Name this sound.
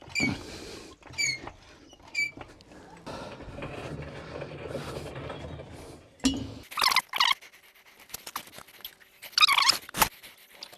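hydraulic jack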